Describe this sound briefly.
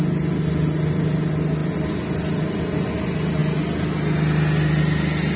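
Car driving at a steady speed, heard from inside the cabin: a steady low engine and road drone that swells slightly now and then.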